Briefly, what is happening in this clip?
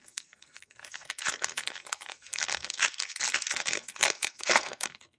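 Foil trading-card pack wrappers and their cardboard box being torn open and crinkled by hand. The crackling comes in three long stretches with short pauses between.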